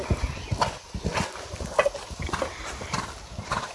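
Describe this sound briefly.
A horse's hooves thudding on a sand arena surface as it canters, a run of dull, uneven beats.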